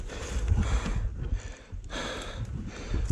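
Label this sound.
breathing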